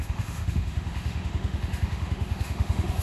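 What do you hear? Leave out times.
Engine running steadily with a fast, even thumping beat, unchanged in level throughout.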